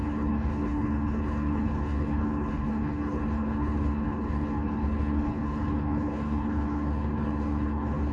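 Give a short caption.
Airbus A320 cabin noise during the climb: the jet engines running at steady climb power, a deep rumble under several steady humming tones, as heard inside the cabin.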